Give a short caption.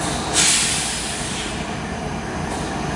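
Diesel freight locomotives running low and steady while barely moving.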